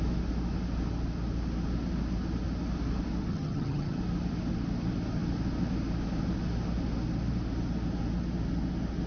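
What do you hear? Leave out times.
Boeing 767-300 jet engine and airflow noise heard inside the passenger cabin in flight: a steady deep rumble with a hiss above it, unchanging throughout.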